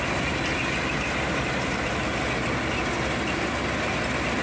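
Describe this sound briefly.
Mahindra Arjun Novo 605 DI tractor's diesel engine driving a Balkar combine harvester, running steadily under load as it works through a rice paddy.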